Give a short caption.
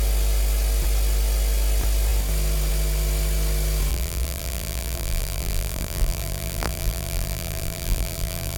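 Steady electrical mains hum with a faint buzz and hiss on an audio feed carrying no program. The low hum steps louder and softer several times, and there are a few faint clicks.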